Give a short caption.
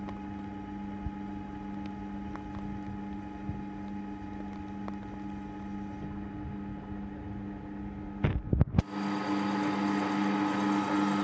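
Metal lathe running steadily while a small tool turns down a traction-engine compensating centre supported by a live centre: a constant hum and whine from the lathe, with occasional faint ticks.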